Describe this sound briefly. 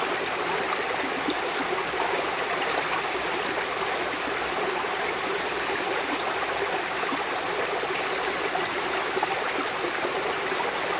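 A river flowing steadily over rocks.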